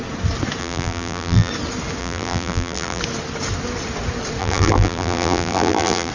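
Pregnant sow rooting and nosing through dry straw and leaves while building her nest before farrowing: scattered rustling and crackling with a few soft thuds, busiest in the second half. A short bird chirp about one and a half seconds in.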